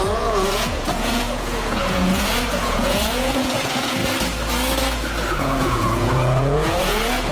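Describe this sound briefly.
Subaru WRX STI's turbocharged flat-four engine revving up and down again and again as the car spins donuts on wet pavement, its tyres skidding.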